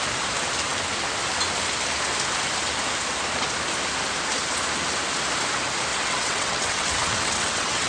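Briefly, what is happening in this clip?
Steady rain falling, an even hiss with scattered fine drop ticks.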